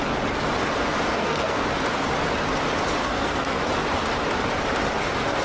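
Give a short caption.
Steady heavy rain.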